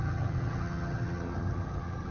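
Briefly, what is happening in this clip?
John Deere X585 garden tractor engine running steadily under load while its front plow blade pushes snow across pavement.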